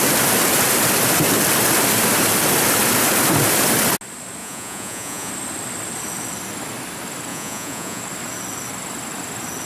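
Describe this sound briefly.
Forest ambience.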